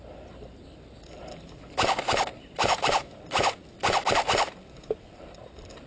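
Airsoft Galil replica rifle firing about eight single shots in quick uneven groups over roughly three seconds, each a sharp crack.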